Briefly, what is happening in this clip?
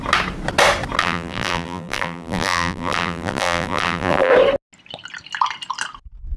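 Thin laser-cut plywood puzzle pieces clicking and tapping as they are pressed and slotted together, in quick, irregular clicks.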